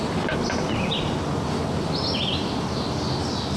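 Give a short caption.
Songbird singing in repeated phrases of short, falling chirps over steady outdoor background noise.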